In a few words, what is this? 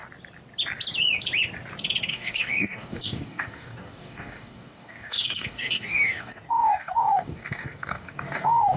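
bird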